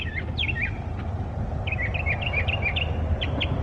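Songbirds chirping: a few quick falling notes in the first second, then a busier run of chirps and, near the end, a steady series of short chirps about four a second, over a low steady outdoor rumble.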